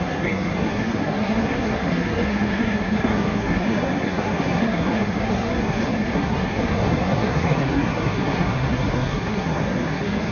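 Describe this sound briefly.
Fire engine's diesel engine running steadily at the scene, a constant low hum with engine tones.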